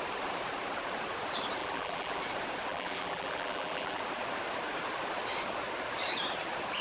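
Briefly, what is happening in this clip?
Waterfall rushing steadily, with short high bird chirps scattered over it, coming in loose clusters.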